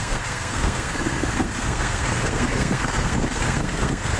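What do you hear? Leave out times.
Wind buffeting the microphone during a motorcycle ride on a rough dirt road, with a steady low rumble from the engine and the bumpy track underneath.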